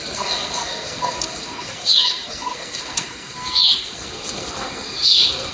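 A bird calling: three short, falling notes about a second and a half apart over a quiet background. A few faint clicks come from scissors snipping cherry-tomato stems.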